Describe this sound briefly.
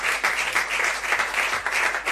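Audience applauding, the clapping starting suddenly a moment in and going on steadily.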